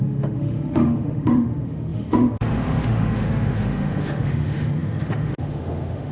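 Hand tools knocking on a car's metal engine parts, three sharp knocks in the first half, over a steady low hum.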